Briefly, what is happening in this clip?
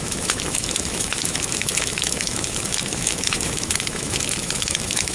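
Wood fire burning in a fireplace: frequent sharp, irregular crackles and pops from the burning logs over a steady low rush of flame.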